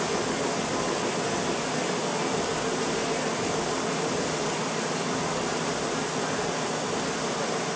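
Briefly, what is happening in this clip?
TIG welding stainless steel: a steady, even hiss with no crackle or buzz while the arc burns and filler rod is fed into the pool.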